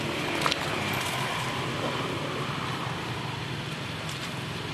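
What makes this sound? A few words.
ambient noise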